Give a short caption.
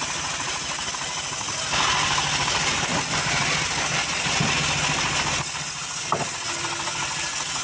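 Homemade band sawmill running and ripping a log of jowar (Siamese cassia) wood lengthwise.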